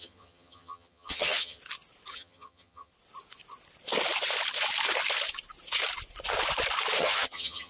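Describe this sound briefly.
A knife cutting and scraping a whole catla fish, giving irregular crunching clicks.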